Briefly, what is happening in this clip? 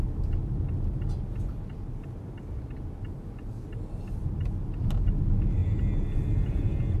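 Mazda CX-5 cabin noise from a dash camera.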